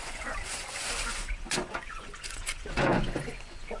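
A plastic bag of vegetables crinkling as it is handled, then two sharp knocks a little over a second apart, the second louder.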